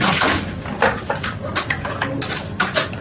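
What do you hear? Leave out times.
Irregular scraping and knocking of a copper rod raking scale and sludge out of an electric water heater's tank through the heating-element opening.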